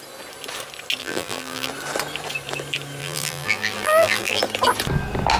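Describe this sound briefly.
Scattered plastic clicks and knocks from a Nerf Flyte CS-10 blaster's shell being handled and pried at while a stuck part is worked open.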